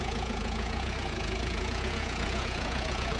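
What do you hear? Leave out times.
Off-road jeep's engine running steadily while climbing a rough hill track.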